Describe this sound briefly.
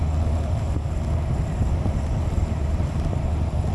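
Motorcycle engine running at a steady cruise, a constant low hum, with wind rushing over the microphone.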